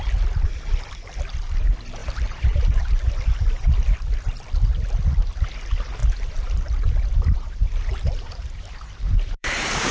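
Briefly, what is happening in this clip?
Small lake waves lapping at a sandy shore, with wind buffeting the microphone in uneven gusts.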